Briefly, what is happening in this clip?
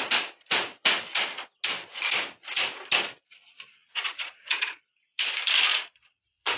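Hammers nailing split-bamboo floor slats.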